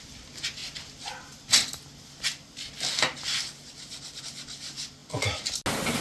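Wooden floorboard strips sliding and rubbing wood on wood as gloved hands push them into place on the subfloor, dry-fitted without glue: several short, quiet scrapes a second or so apart.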